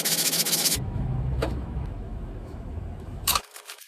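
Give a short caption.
Rubbing and knocks as a homemade bumper panel is handled against the car and sanded with a hand sanding block.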